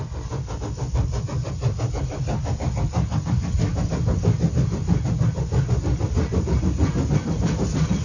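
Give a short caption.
Passenger train running, heard from inside the carriage.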